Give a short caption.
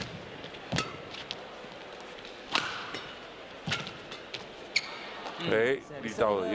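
Badminton rally: about a dozen sharp racket strikes on a feather shuttlecock at an irregular pace, with brief shoe squeaks on the court, over a steady arena crowd murmur.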